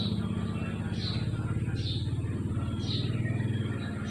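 An engine idling steadily with a low, rapidly pulsing hum. A short high chirp that falls in pitch repeats about once a second above it.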